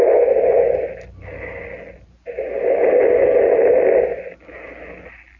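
Darth Vader-style respirator breathing coming through a small speaker, as from a Vader mask's voice-changer: two slow breath cycles, each a loud hissing breath followed by a softer one.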